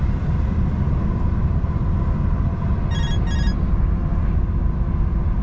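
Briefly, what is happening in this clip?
DAF XF truck driving along: a steady drone of engine and road rumble.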